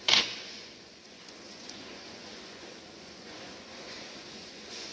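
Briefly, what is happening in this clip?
Handling noise as gloved hands position a preserved brain specimen and ready a knife for cutting.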